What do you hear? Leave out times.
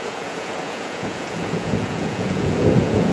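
Thunder rumbling over steady rain.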